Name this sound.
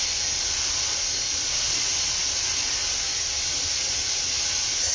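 dental drill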